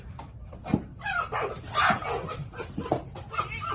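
Two red foxes squabbling through a wire fence: a string of short, shrill yips and squeals in several bursts, the strongest about one and two seconds in. The calls are a hostile exchange between foxes that do not get along.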